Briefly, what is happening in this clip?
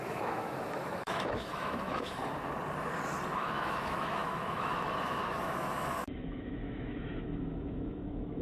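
Radio-controlled drift cars running on a carpet track: a steady whine of small electric motors over tyre noise.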